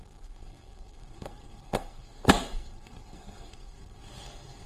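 Plastic crayon case being shut: three sharp plastic clacks, the loudest about two and a half seconds in.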